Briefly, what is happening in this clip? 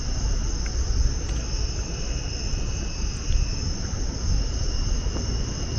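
Night chorus of crickets: a continuous, fast-pulsing high trill.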